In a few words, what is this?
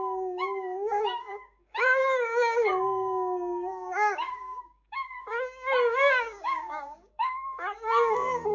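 dog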